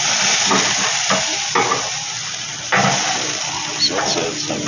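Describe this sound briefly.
Ham steak sizzling on a barbecue grill: a steady hiss broken by frequent sharp crackling pops.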